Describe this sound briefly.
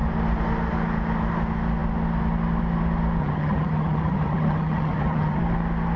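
A 1965 Mustang GT350R pro-touring car's V8 engine droning steadily at highway cruise, with road and wind noise.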